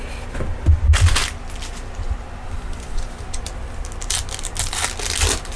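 Foil trading-card pack wrapper crinkling and being torn open by hand, in two crackly bursts: one about half a second in and a longer one from about three and a half to five seconds in.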